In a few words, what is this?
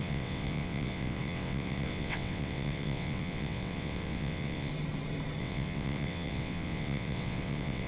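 room hum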